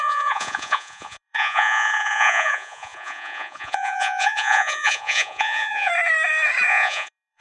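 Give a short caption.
Several roosters crowing over and over, one crow after another and sometimes overlapping, with short breaks between.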